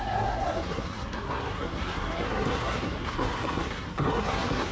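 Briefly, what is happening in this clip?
Shallow river water rushing and splashing along a kayak's hull as the kayak is pulled upstream through riffles, with wind buffeting the microphone.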